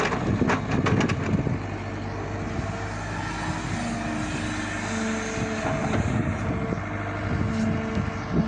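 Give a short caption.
Caterpillar hydraulic excavator's diesel engine running steadily.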